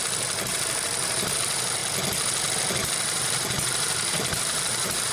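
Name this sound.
model engine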